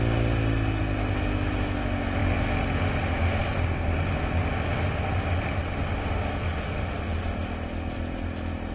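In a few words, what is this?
vehicle engine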